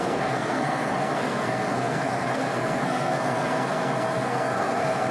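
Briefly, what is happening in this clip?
Steady hum and hiss of ventilation and machinery inside a submarine compartment.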